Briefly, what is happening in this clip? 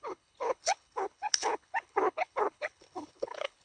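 Southern red-billed hornbill giving its clucking call.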